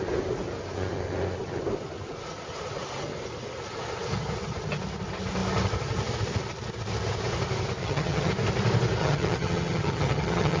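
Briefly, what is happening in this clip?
Motorcycle engine running and wind on the microphone while riding, heard from the bike itself.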